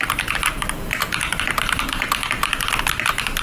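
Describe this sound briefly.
Fast, continuous typing on a Royal Kludge RK61 mechanical keyboard fitted with KTT Kang White V3 linear switches.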